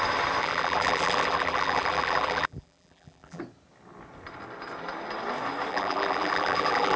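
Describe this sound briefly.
Metal lathe turning an aluminium cylinder-head blank, the cutting tool working in to form a shoulder on the boss: a steady motor and cutting noise with a few steady tones.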